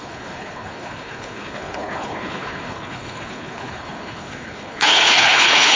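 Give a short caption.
Airliner jet engines.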